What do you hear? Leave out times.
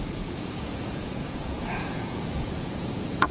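Wind buffeting the microphone over the wash of surf: a steady rushing noise, strongest in the low end.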